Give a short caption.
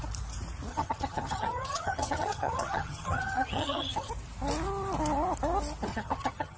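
Several hens clucking, with short calls that rise and fall in pitch.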